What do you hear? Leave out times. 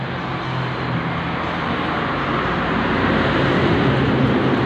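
Suzuki Satria FU 150's single-cylinder four-stroke engine idling steadily, freshly rebuilt and running smoothly.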